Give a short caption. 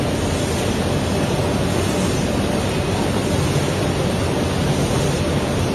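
Snack production line running: a steady, loud machinery noise with a low hum, as puffed snack balls are carried off a mesh conveyor onto a steel chute.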